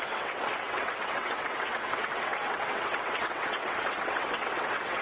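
Banquet audience applauding steadily: a dense wash of many hands clapping.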